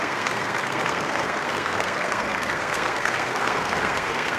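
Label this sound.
applause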